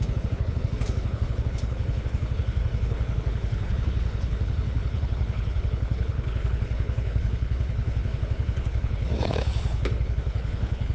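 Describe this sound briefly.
Motorcycle engine running through town streets, steady and low.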